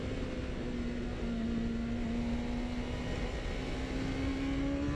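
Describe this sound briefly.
Suzuki GSX-R600 inline-four engine under way.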